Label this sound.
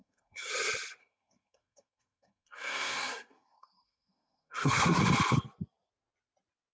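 breath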